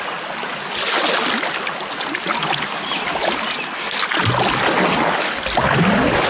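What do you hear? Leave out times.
Water rushing and splashing along the hull of a Jackson Cuda 14 kayak as it runs through a shallow riffle.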